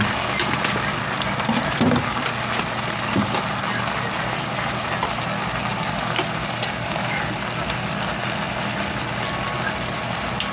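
White plastic ladle stirring and knocking against an aluminium wok of cooking banana heart: a handful of sharp knocks, the loudest about one and a half seconds in, over a steady hiss.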